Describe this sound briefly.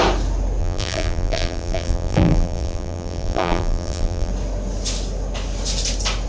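Household knocks and thuds, like cupboard doors or objects being handled indoors. There are four distinct knocks.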